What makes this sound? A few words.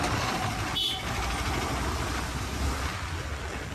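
vehicle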